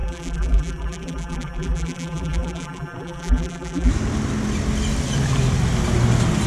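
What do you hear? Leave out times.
Motor vehicle engine running.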